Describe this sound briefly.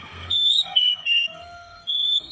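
Oriental magpie-robin (kacer) singing loud, clear whistled phrases, each a quick run of sharp notes, many slurring downward. There are about seven bursts with short pauses between, and softer notes in the gaps.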